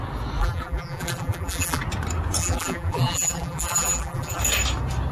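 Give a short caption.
Scattered small clicks and rattles of hands working on an automotive AC compressor, unplugging its clutch electrical connector, over a low steady hum.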